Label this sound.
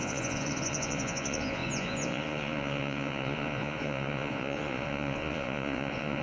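bird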